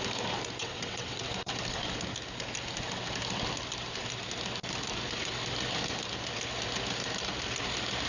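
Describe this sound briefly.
G-scale model freight train rolling past, its wheels clicking over the rail joints over a steady low hum.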